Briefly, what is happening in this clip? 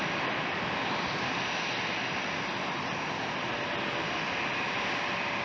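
Twin-turboprop Bombardier Dash 8 running its engines at takeoff power during its takeoff roll: a steady, loud drone of engine and propeller noise with a faint whine.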